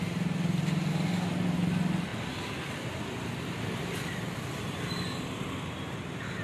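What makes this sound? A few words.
vehicle engine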